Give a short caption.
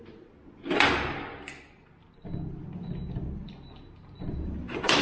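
Knocks and thuds.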